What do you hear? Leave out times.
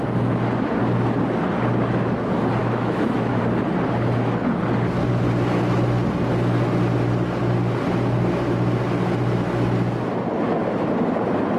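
Queen of Falmouth passenger ferry's engine running steadily under way, a low hum beneath wind on the microphone and the rush of water along the hull. The engine note changes abruptly a few times.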